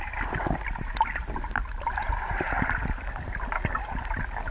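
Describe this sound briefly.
Muffled underwater sound picked up by a camera held underwater while snorkeling.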